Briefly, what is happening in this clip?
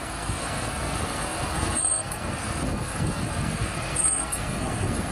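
John Deere 7830 tractor's six-cylinder diesel running steadily under load as it pulls a Grimme SE 170-60 twin-row potato harvester, with the harvester's digging and elevating gear running at the same time.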